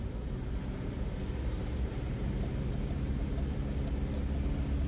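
Vehicle driving on a paved road: a steady low rumble of engine and road noise, with a steady hum coming in about two seconds in.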